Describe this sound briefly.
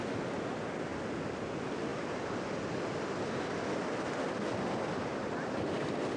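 Small Black Sea waves breaking and washing up a sandy shore.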